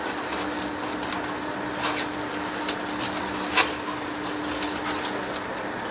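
Heavy-duty face lathe running, a steady machine hum with two held tones, broken by scattered sharp clicks, the clearest about one and a half and three and a half seconds in.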